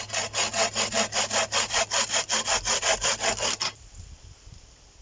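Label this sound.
hand saw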